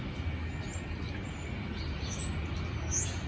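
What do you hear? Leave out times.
Outdoor street ambience: a steady low rumble of distant traffic.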